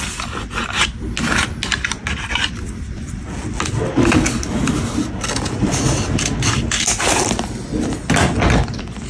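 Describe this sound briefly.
Close handwork on an electric guitar during a setup.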